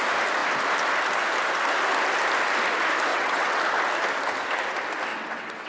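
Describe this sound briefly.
A congregation applauding, dense and steady.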